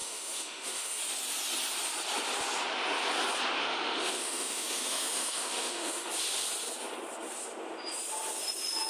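Double-deck stainless-steel electric passenger train rolling past close by: a steady rush of wheel and rail noise, with a thin high wheel squeal coming in near the end.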